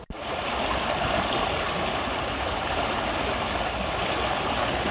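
Steady rushing of the Yellow River's current flowing past its bank, beginning abruptly a moment in.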